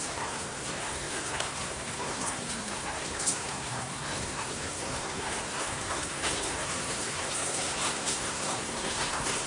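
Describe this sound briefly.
Steady rain falling, a constant hiss with many separate drops ticking through it.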